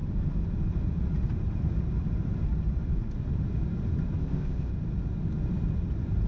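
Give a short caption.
Boeing 777-300ER heard from inside the cabin on approach and landing.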